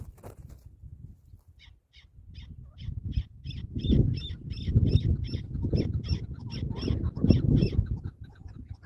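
Chukar partridge calling a long run of short repeated clucking notes, about three a second, starting about one and a half seconds in, over a gusty low rumble of wind on the microphone.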